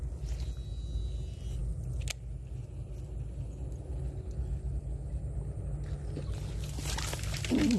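Steady low rumble with a couple of sharp clicks. Near the end a rustling, splashy noise rises and a short wavering vocal sound comes in.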